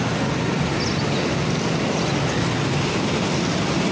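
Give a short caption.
Outdoor forest ambience: scattered short bird chirps over a steady low drone.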